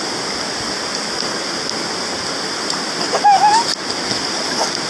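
Steady rushing outdoor hiss, with a young child's brief high-pitched wavering voice about three and a half seconds in and a few faint clicks.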